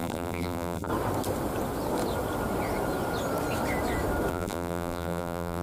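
Small birds chirping in short repeated calls over a low steady rumble from a distant diesel locomotive approaching, with one sharp click about a second in.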